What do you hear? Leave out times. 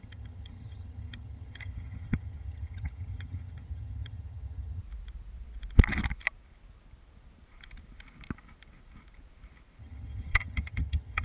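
A recurve bow shot.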